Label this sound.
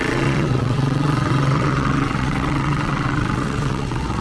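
vehicle engine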